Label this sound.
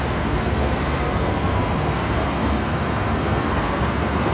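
wind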